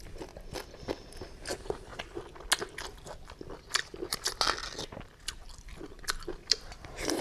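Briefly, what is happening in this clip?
Close-miked chewing and biting of crisp bamboo shoots: a steady run of crunching clicks, with louder crunches now and then.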